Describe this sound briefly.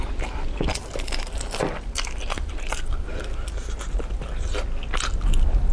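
A person biting and chewing food close to a clip-on microphone, with many irregular, sharp crunchy clicks.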